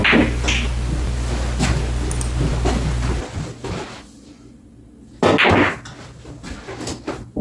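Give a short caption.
Pool balls clacking on a pool table.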